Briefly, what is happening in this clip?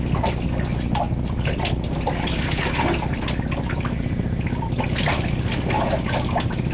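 Shower running: water spraying from the shower head and splashing over a person's head and body in a small shower stall. The splashing is steady but shifts unevenly in strength as he moves under the stream.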